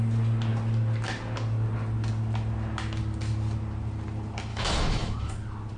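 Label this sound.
paper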